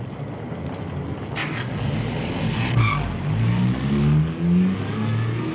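Ford Anglia's four-cylinder engine accelerating as the car pulls away, its pitch climbing in several rising steps. There are two sharp knocks, at about one and a half and three seconds in.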